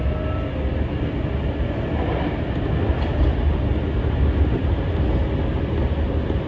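Hankyu electric commuter train running along the track, heard from inside at the front of the train: a steady running noise of wheels and motors.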